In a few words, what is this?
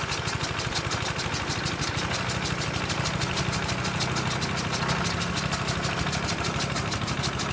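tractor engine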